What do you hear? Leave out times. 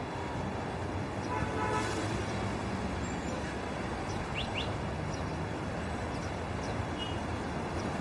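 Steady hum of street traffic, with a few faint bird chirps now and then.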